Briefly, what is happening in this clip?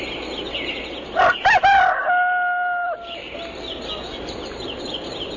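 Songbirds chirping.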